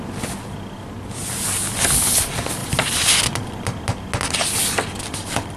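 Paper pages of a handmade junk journal being turned and pressed flat by hand: rustling and crinkling with many small sharp crackles, starting about one and a half seconds in after a short quiet spell.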